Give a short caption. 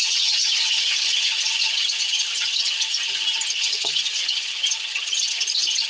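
Chicken pieces deep-frying in hot oil: a steady, dense sizzle of fine crackles.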